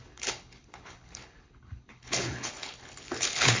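Plastic bag around a keyboard case crinkling as it is slit open and pulled apart: a few scattered crackles, then a louder burst of crinkling a little past halfway.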